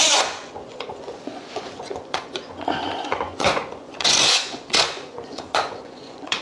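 Metal legs of a camping roll-table frame being pulled out and extended: an irregular string of sharp clicks and knocks from the tubes, with a few brief scraping swishes.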